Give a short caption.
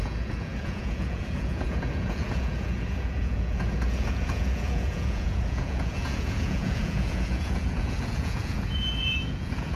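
Freight train of coal hopper cars and tank cars rolling past, with a steady rumble and clatter of wheels on the rails.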